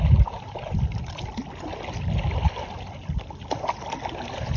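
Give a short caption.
Paddle strokes through lake water beside a stand-up paddleboard, with water splashing and lapping against the board.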